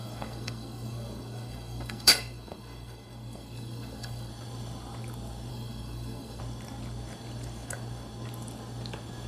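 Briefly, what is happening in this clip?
Metal spoon clinking and scraping against a ceramic bowl during eating.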